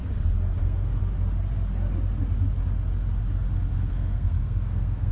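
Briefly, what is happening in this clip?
Passenger ferry underway, its engines giving a steady low rumble.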